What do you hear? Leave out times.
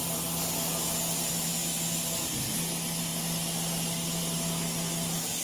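A 50-watt CO2 laser cutter at work: the steady hiss of air assist blowing at the cutting head over a steady machine hum.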